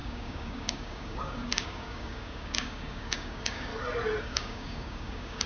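A series of about eight sharp, brief clicks at uneven intervals over a low steady background hum, with no steady test tone.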